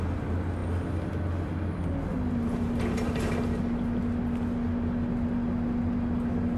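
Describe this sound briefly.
Go-Ahead London single-deck bus SE214 running.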